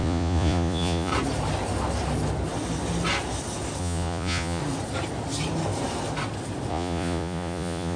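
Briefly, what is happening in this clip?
Garden hose water spraying and splashing on a motorcycle, with scattered clicks and drips.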